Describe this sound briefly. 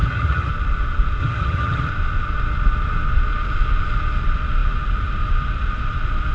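Mountain bike coasting fast down asphalt: wind rushing over the microphone with a low rumble, and a steady high whirr from the rolling wheels.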